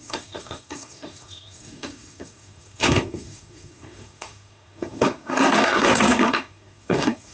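Small clicks and metallic clatters of a carburettor body and parts being handled on a workbench, with a louder rattling clatter about five to six seconds in.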